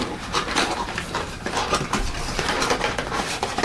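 Hands opening a cardboard CPU retail box and handling the packaging inside: scattered light clicks, taps and rustles of cardboard and plastic, with a sharper click near the end.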